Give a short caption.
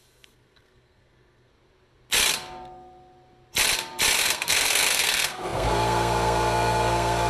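A power impact wrench drives the forcing screw of a front hub puller to press the rusted CV half shaft out of the wheel hub and break the bond.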